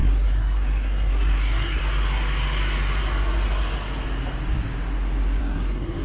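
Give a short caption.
A vehicle's engine running with a steady low rumble.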